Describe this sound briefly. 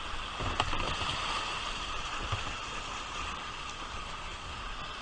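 Shallow river water rushing over stones and splashing around a kayak being paddled down a riffle, with irregular low thumps throughout.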